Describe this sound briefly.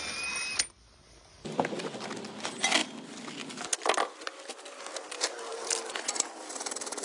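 Metal clinks and knocks of tools, wheel nuts and brake parts being handled during a truck disc-brake pad change, in short clips that cut abruptly.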